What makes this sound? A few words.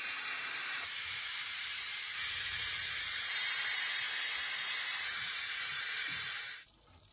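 aerosol spray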